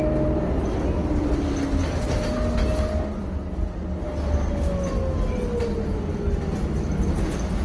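Inside a 2011 New Flyer DE60LF diesel-electric hybrid articulated bus under way: a steady low rumble with road noise, and a thin whine of the hybrid drive that slowly falls in pitch and fades after about six seconds.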